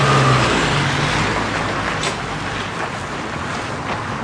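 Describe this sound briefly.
A taxi's engine pulls away.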